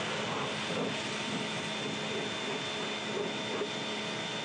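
Pressure washer running and spraying water on a car body: a steady motor-and-pump hum with a few constant tones over a hiss of spray.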